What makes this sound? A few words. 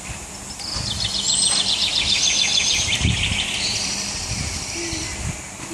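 bird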